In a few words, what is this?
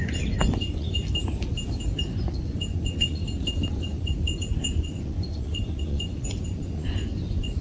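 bell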